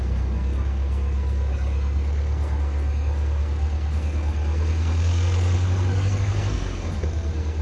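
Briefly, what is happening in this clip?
Vehicle engine and road rumble heard from inside the cabin.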